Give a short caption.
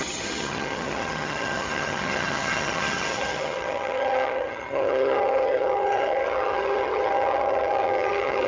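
Passenger train led by an EMD F59PHI diesel locomotive sounding its horn as it approaches.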